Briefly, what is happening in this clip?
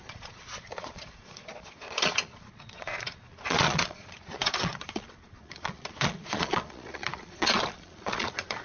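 Honda Civic's plastic airbox and intake duct being worked loose and pulled forward by hand: scattered plastic clicks, knocks and scrapes.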